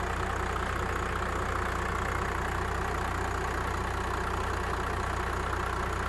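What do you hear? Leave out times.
1995 Dodge Ram's 5.9-litre Cummins inline-six diesel idling steadily, heard close up with the hood open.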